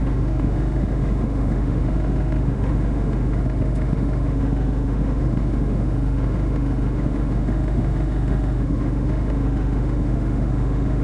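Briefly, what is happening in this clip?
A vehicle engine idling steadily close by, an even hum that neither revs nor changes for the whole stretch.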